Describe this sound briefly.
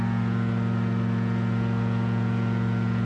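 Airboat's engine and propeller running steadily under way, a loud even drone heard from inside the covered cabin.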